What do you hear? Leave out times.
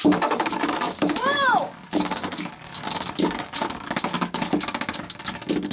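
Two metal-wheeled Beyblade spinning tops launched into a clear plastic stadium.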